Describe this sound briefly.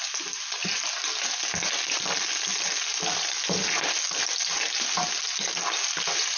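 Garlic, onion and spring onion sizzling in hot oil in a frying pan, stirred with a wooden spatula that knocks and scrapes against the pan.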